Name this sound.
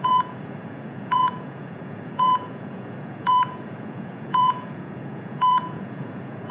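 patient monitor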